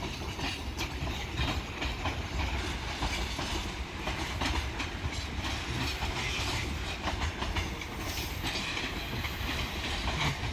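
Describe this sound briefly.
Container freight train passing, a steady rumble with the wagons' wheels clicking over the rail joints.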